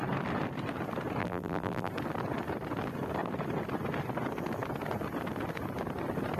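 Steady wind noise buffeting the microphone of a moving vehicle, over the vehicle's road noise.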